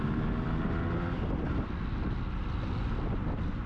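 Yamaha RX100 two-stroke single-cylinder motorcycle running under way at steady speed, its engine note strongest in the first second or so, with wind rushing over the microphone.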